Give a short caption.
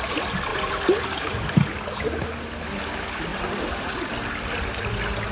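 Shallow, fast stream rushing and rippling around stone stepping slabs, a steady flow of water.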